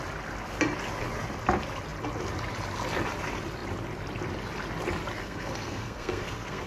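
Mutton keema cooking down in its gravy in an aluminium pot, with a wooden spoon stirring through the wet mince. Two short knocks come about a half and one and a half seconds in.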